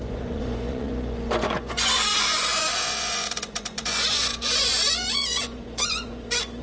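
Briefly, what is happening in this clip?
Kubota KX008 micro excavator's small diesel engine running steadily.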